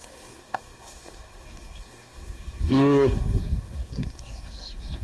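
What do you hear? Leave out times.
Birds chirping faintly over a quiet rural background.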